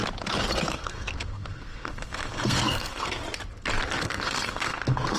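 Rummaging through a bucket of small metal brake hardware: parts clinking and rattling against each other in a run of quick clatters.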